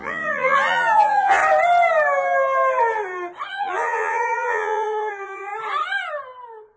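An adult husky and a husky puppy howl together in long, wavering howls that slide down in pitch. The howling breaks off briefly shortly before the end, then starts again.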